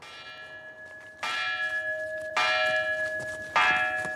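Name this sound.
bell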